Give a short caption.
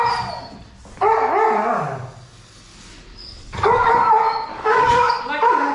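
A dog whining and barking in repeated short cries, in several groups with pauses between them.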